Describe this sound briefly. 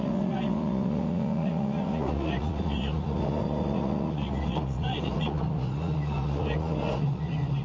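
Rally car engine heard from inside the cabin, driven hard on a stage. The revs climb repeatedly and drop back at each gear change.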